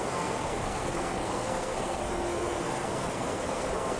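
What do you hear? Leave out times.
River water rushing steadily over rocks: a full, even roar of a stream running close by.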